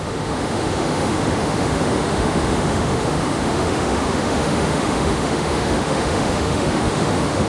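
The Kaveri river in heavy flood: a steady, loud rush of fast-flowing water, swollen by a huge discharge released from the KRS dam.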